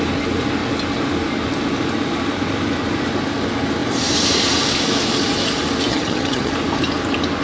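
Tamarind water poured from a steel strainer bowl into a hot pan of cooked-down tomato and onion, a splashing pour that starts about three and a half seconds in and fades away over the next two seconds.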